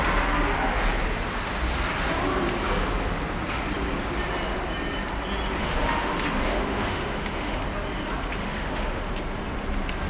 leipzig lindenau, guthsmuthsstraße
In der guthsmuthsstraße, aufgenommen vom autodach aus auf dem parkplatz am straßenrand. anwohner und autos.
31 August 2011, 17:30